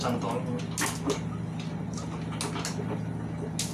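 Small scattered clicks and rattles of a key working a lock on a refrigerator door, over a steady low hum of the ship's machinery.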